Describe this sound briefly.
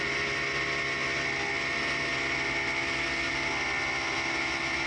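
1942 Cincinnati universal tool and cutter grinder's thin cut-off wheel slowly sawing through raw carbide, with a dust vacuum running alongside. Together they make a steady machine hum with several held tones.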